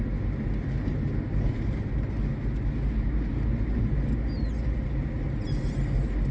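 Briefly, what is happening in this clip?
Steady low rumble of a car being driven, heard from inside the cabin: engine and tyre noise running evenly throughout.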